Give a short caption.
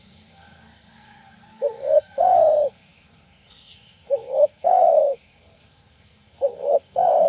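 Spotted dove cooing.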